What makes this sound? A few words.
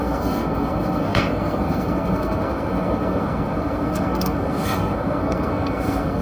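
scraper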